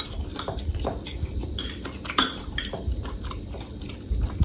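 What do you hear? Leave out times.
A person eating stir-fried instant noodles: slurping strands of noodles and chewing them with wet, irregular mouth smacks, and now and then a fork clinking against the glass bowl.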